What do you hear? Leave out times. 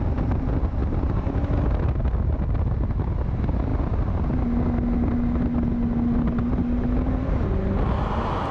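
Nissan R35 GT-R's twin-turbo V6 revving hard at racing speed, its pitch climbing and dropping again and again through gear changes.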